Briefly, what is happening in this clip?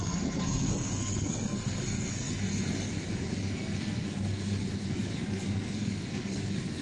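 Freight train with a diesel locomotive passing: a steady engine drone under the rumble and clatter of log-laden timber wagons rolling over the rails.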